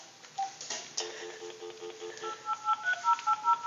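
Telephone handset playing its steady dial tone for about a second, then a quick run of touch-tone (DTMF) key beeps, several a second, as a number is dialled.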